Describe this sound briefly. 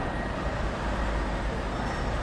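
Steady low rumble of vehicle noise, with no single event standing out.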